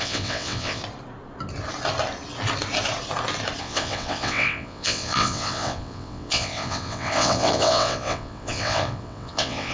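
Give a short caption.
A flat metal spatula scraping and stirring boiling sugar syrup around a pan in uneven rasping strokes.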